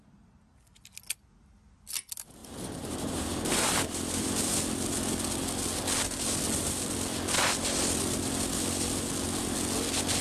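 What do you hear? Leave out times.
Suzuki DR-Z400 single-cylinder motorcycle being ridden at a steady speed, its engine running evenly under loud wind rush on the helmet-mounted microphone.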